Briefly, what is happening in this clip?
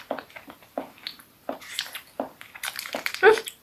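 Soft chewing of a nutty chocolate bar, mixed with the crinkle of its foil wrapper being handled and peeled back. Short, irregular crackles.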